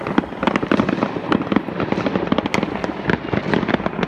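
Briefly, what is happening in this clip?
Many fireworks going off at once: a dense, continuous crackle of bangs and pops.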